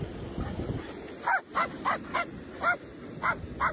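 A dog barking: a quick run of about seven short, high barks starting about one and a half seconds in.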